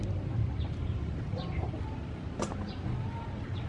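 Background birds chirping, short high falling chirps every half second or so, over a steady low rumble, with one sharp click about two and a half seconds in.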